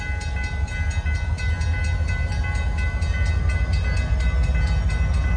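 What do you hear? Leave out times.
A CSX diesel locomotive, number 6207 leading, approaches and rolls past, its engine rumbling louder as it nears. It sounds short horn blasts.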